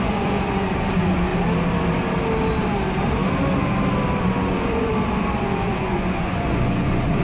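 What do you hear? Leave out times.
Cabin sound of a Solaris Urbino 18 III articulated bus, powered by a DAF PR228 diesel through a Voith D864.5 four-speed automatic.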